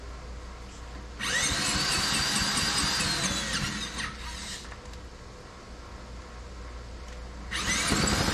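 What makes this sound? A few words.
engine cranking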